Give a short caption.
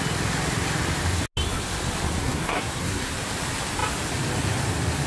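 Busy city street traffic: motorbikes and auto-rickshaws running past.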